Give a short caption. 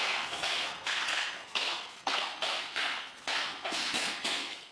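Claw hammer knocking laminate floor planks together to lock their joints.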